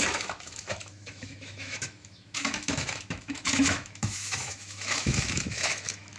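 Plastic packaging crinkling and small items knocking against a plastic bucket and cardboard box as a hand rummages through them, in irregular bursts.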